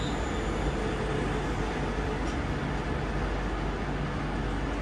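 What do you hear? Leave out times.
London Northwestern Railway electric multiple units moving slowly along a station platform: steady wheel and running noise on the rails with a faint, even motor hum.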